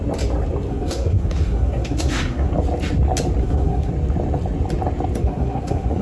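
Large aluminium pot of fish broth boiling steadily on a gas burner, a continuous bubbling with a few scattered small ticks and pops.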